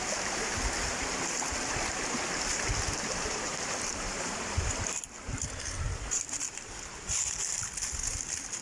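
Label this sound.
stream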